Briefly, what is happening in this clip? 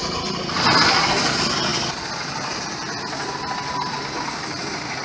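8060 rice combine harvester's engine running as the machine drives along.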